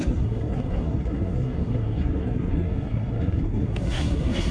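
Steady low rumble of wind buffeting the microphone, with a few faint scratchy ticks coming in about four seconds in.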